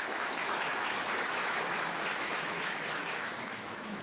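Audience applauding, starting at once and tapering off near the end.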